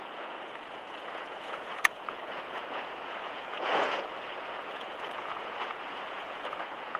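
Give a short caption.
Mountain bike rolling fast downhill on a dirt and gravel track: a steady rush of tyre noise and wind on the handlebar-mounted camera's microphone.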